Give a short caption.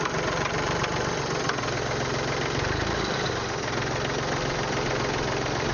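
Diesel engine of a Yanmar FX175 mini tractor driving a rotary tiller.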